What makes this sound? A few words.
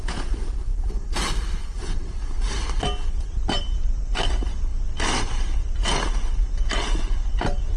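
knocking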